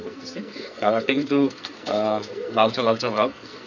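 Domestic pigeons cooing in a cage, several cooing phrases one after another.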